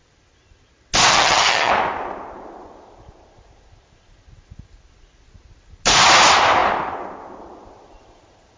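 Two shots from an AR-15 rifle, about five seconds apart, each followed by a long echo that dies away over a couple of seconds.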